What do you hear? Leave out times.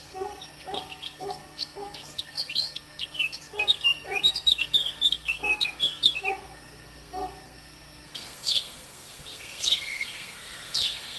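Birds chirping and tweeting.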